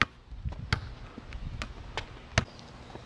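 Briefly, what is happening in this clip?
A soccer ball being juggled.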